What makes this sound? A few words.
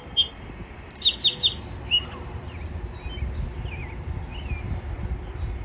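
songbird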